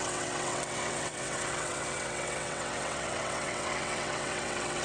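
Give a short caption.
Tiny model steam engine with a glass boiler running fast, giving a steady mechanical hum that holds one pitch throughout.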